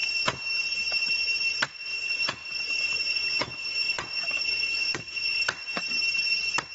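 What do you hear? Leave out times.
Large cleaver chopping crocodile meat and scaly skin on a chopping block.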